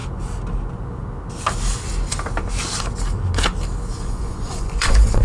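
Paper certificate of authenticity being handled and folded: intermittent rustling and crinkling with short sharp clicks, the loudest handling noises near the end.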